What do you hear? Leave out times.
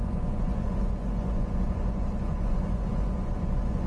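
Boat's engine running steadily while underway, a continuous low drone with a steady hum, mixed with wind buffeting the microphone on the open deck.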